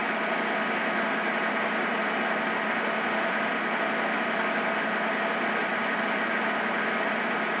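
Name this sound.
lathe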